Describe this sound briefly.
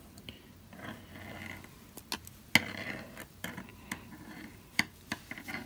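Metal double-pointed knitting needles clicking against each other as stitches are knitted in the round: light, irregular clicks, about a dozen, with soft rustling between them.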